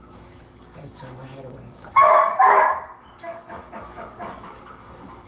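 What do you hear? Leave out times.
A puppy giving a couple of short barks.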